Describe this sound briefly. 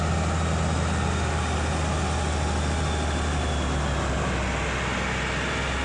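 Diesel tractor engines running steadily under load as they pull a heavily loaded sugarcane trailer through deep mud.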